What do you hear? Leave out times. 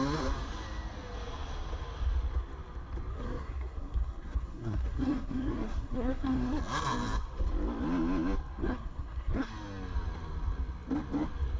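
Dirt bike engine heard from on the bike, revving up and easing off over and over while riding a dirt track, with wind buffeting the microphone.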